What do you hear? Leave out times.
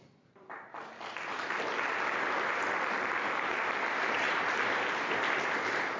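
Audience applauding.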